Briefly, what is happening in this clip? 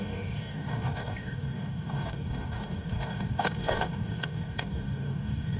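Sharpie marker writing on a paper target card: faint scratchy strokes and small ticks, with two sharper clicks.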